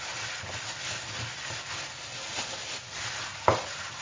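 Plastic food glove crinkling and rustling as a hand squeezes and mixes grated taro with mashed banana in a stainless steel bowl, with one sharp knock near the end.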